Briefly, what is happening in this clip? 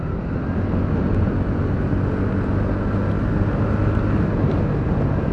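A TVS NTORQ 125 XT scooter's single-cylinder engine runs at a steady cruise of about 55–60 km/h, mixed with steady road and wind noise.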